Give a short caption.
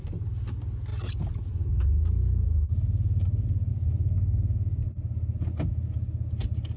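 Low, steady rumble of a Mitsubishi SUV driving, heard from inside the cabin.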